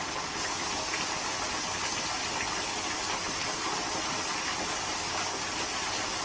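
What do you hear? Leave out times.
Narrow waterfall splashing steadily onto rocks, a constant rushing of water.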